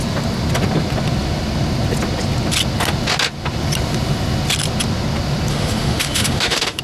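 Cordless impact driver run in short bursts on a fastener of a Land Rover gearbox's transmission brake backplate, with sharp metallic clattering, ending in a quick run of rattling hits.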